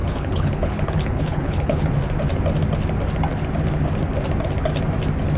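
Wire whisk beating egg yolks and mustard in a bowl while oil is drizzled in to form a mayonnaise emulsion: faint, quick, irregular ticking of the wires against the bowl and a soft wet patter.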